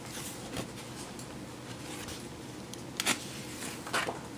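A children's picture book being opened and its pages turned: soft paper rustling and handling, with a few short sharp flicks and taps.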